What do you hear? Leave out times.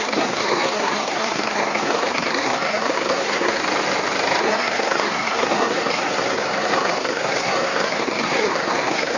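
Search-and-rescue helicopter hovering close overhead, its rotor and turbine noise loud and steady with a constant high whine, while it lowers a rescuer on its hoist cable.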